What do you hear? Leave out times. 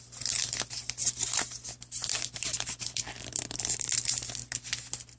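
The shiny foil wrapper of a 2015 Upper Deck CFL football card pack is crinkled and torn open by hand, making a run of irregular crackles and rips.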